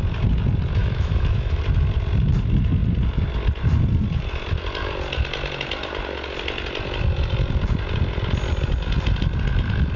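Chainsaw running up in a tree, stronger in the middle stretch as it cuts, over a heavy, uneven low rumble.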